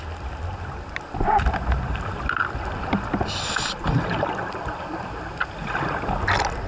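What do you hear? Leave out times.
Muffled underwater sound heard through a camera's waterproof housing.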